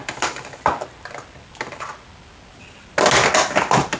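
Small clear plastic drill jars clicking and tapping against a hard plastic storage case as they are set into its compartments: scattered light clicks at first, a short pause, then a quick run of clicks near the end.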